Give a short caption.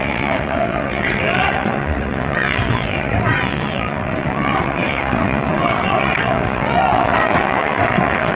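Basketball bouncing on a hardwood gym floor amid the chatter of a crowd of spectators in the gym.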